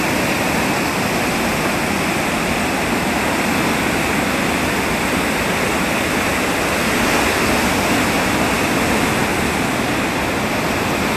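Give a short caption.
Heavy ocean surf.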